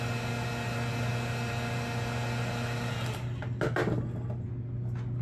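Handheld electric heat gun running with a steady fan whir and whine, switched off a little over three seconds in. Two sharp knocks follow half a second later as it is set down on the table.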